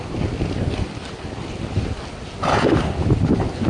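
Hoofbeats of a saddled horse moving through deep arena sand: soft, dull thuds, with a short louder rushing sound a little under three seconds in.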